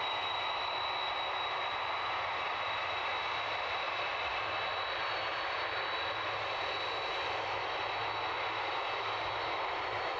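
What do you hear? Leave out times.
Four turbofan engines of a Boeing 747-400 freighter running at taxi power as the jet taxis: a steady jet rumble with a high whine.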